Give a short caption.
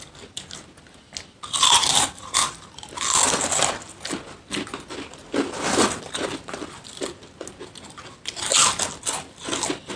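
Two people biting into and chewing crisp papad: irregular sharp crunches and crackles.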